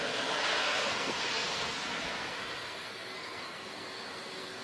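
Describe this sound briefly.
Jet engines of a taxiing Boeing 767-300ER airliner.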